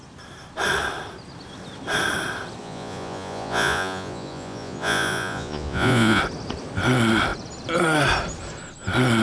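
A man panting heavily, about nine breaths a second or so apart. The first few are breathy puffs; from about halfway they turn into voiced, grunting huffs, the sound of someone winded from exertion.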